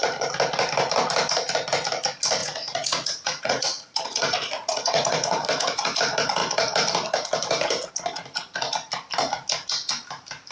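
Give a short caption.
Raw eggs being beaten by hand in a plastic tub: a utensil clicks and taps rapidly against the plastic sides as it whips through the liquid, with a couple of short pauses.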